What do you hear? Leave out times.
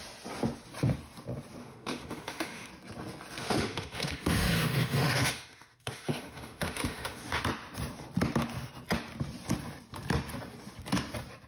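A cardboard shipping box being opened by hand: packing tape slit and torn.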